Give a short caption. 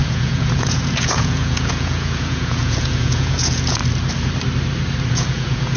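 An engine running steadily, a constant low hum.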